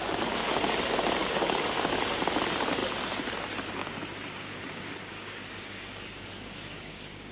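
Gauge 1 model train running on garden track: a dense, fast rattle of wheels over the rails, loudest at first and fading as the train moves away.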